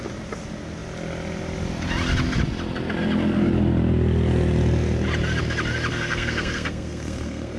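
A motor vehicle's engine running, growing louder to a peak about halfway through and then slowly fading, like a vehicle passing by.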